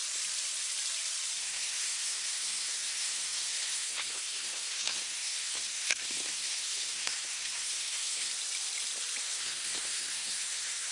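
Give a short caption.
Steady hiss of falling rain, with a handful of sharp clicks or ticks.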